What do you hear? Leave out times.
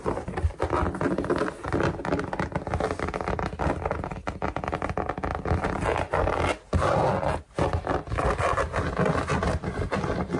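Fingers scratching a shaggy rug.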